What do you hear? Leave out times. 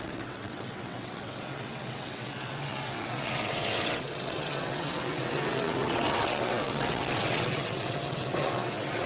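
A pack of small open-wheel dirt-track race cars running flat out around the oval, their engines a continuous howl.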